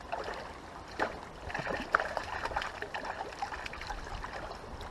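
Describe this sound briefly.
Fast-flowing river water rushing steadily.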